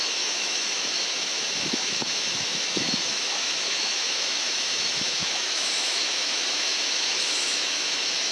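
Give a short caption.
Steady hiss of outdoor night ambience and microphone noise, recorded through a Pulsar Trail XP50 thermal rifle scope's built-in microphone.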